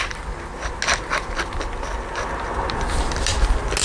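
A DeWalt cordless drill's keyless chuck being turned by hand to fit a masonry bit, with faint rubbing and small clicks. Near the end comes a short, loud rattle of rapid clicks as the chuck is worked tight.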